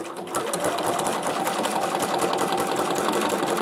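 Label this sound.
sewing machine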